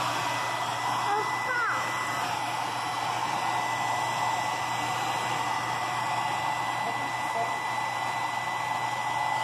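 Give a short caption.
Handheld electric hair dryer running steadily, blowing air on a wet dog, with a steady high whine over the rush of air.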